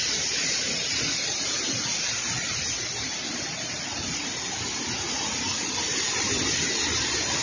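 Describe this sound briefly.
Waterfall rushing.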